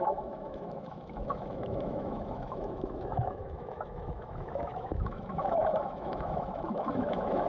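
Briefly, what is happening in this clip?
Muffled underwater noise picked up by a submerged camera: swirling, gurgling water with occasional sharp clicks and pops, rising and falling in strength.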